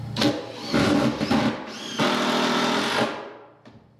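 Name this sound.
cordless drill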